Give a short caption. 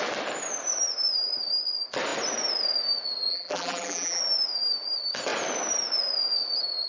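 A Red Lantern Luftalarm 500-gram fireworks cake firing.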